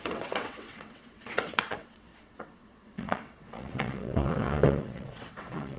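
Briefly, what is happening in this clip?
Handling noises: rustling and light knocks in three irregular bursts.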